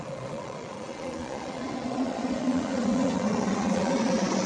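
ETR 500 Frecciarossa high-speed electric train rolling slowly past, its running noise carrying a steady electric hum that grows louder from about halfway through.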